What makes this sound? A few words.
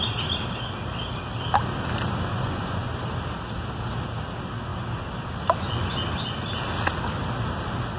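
songbird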